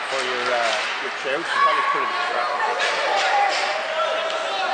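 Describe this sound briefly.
Spectators' voices talking and calling out at an ice hockey game, mixed with sharp knocks and slaps of sticks and pucks against the ice and boards.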